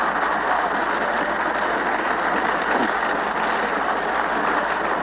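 Sustained, steady applause from the members of parliament after a punchline, dull and thin-sounding as on an old radio broadcast taped off the air.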